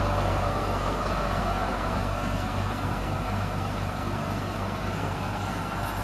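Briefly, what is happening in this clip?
1995 Ford school bus engine running steadily as the bus drives slowly around, a low hum that gradually fades as the bus moves away.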